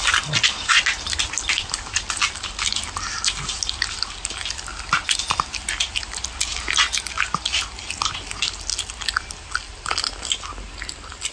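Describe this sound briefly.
Small dog chewing and crunching raw chicken on the bone: an irregular run of crunches and sharp clicks of teeth on bone.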